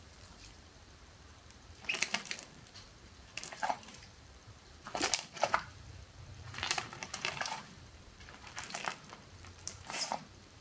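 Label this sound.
slime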